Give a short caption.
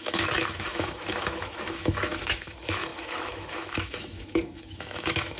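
Blocks of dyed gym chalk being crushed and crumbled in bare hands: dense, irregular crunching and crackling as the chalk breaks and falls apart into powder.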